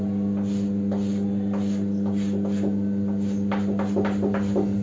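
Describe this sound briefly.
A steady low hum, the loudest sound.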